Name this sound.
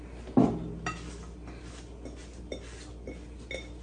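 flour rubbing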